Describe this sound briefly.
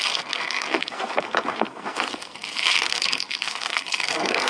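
Close crinkling and rustling of hands and a sleeve handling things right at the microphone, with scattered sharp little clicks.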